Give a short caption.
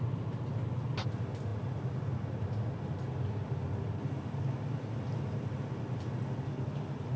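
Steady low hum of kitchen equipment.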